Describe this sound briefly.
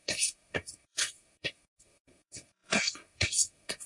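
Tarot cards being shuffled by hand: faint, irregular clicks and snaps of the cards, with a few sharper ones.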